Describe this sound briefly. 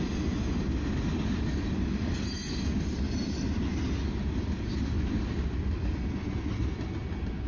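Loaded freight train's gondola and tank cars rolling past: a steady heavy rumble of steel wheels on rail, with a few brief high-pitched wheel squeals.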